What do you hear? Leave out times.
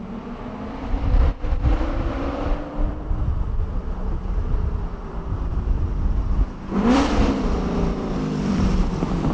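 LS-swapped E36 with a 5.3 LS V8 breathing through home-built equal-length, tri-Y style headers, accelerating toward the microphone and growing louder. Its pitch climbs and falls back several times. Wind rumbles on the microphone.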